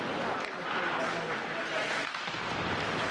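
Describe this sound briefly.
Ice hockey play in a large arena: skates scraping on the ice, with stick and puck knocks and thuds against the boards, and players' voices calling out now and then.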